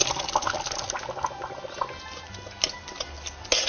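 Hot cooked grapes and juice pouring from a pot into a metal sieve over a bowl, splashing at first and thinning to a trickle after about a second. A few light clinks of metal follow, one louder near the end.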